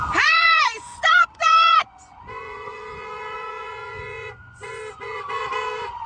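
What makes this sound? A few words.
car horn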